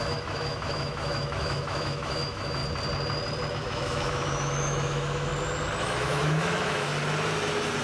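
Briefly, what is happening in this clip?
Engine of a ZIL six-wheel-drive trial truck pulling slowly through a ditch.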